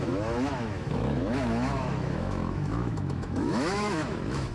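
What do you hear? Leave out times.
Dirt bike engine revving up and down over and over, its pitch rising and falling with each burst of throttle.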